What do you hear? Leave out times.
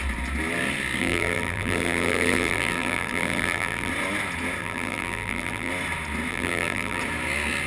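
Dirt bike engine revving up and down over and over, its pitch rising and falling with the throttle and gear changes while riding a single-track trail, over a low rumble.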